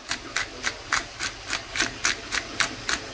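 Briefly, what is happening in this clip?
Hand-twisted pepper grinder grinding peppercorns.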